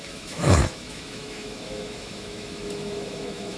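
A brief muffled thump under a second in, then a faint steady hum of one even pitch under the outdoor background.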